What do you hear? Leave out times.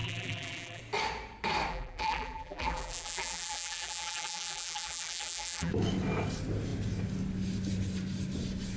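Gloved hand rubbing a riveted wooden cleaver handle in quick, even back-and-forth strokes, with a few sharp knocks of the handle on the work surface.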